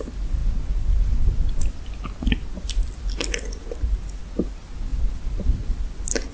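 Close-miked ASMR trigger sounds: scattered soft clicks and crackles over a low rumble, with no whispering.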